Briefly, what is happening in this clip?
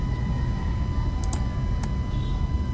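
A handful of scattered computer mouse clicks, single and in quick pairs, over a steady low electrical hum with a faint steady whine.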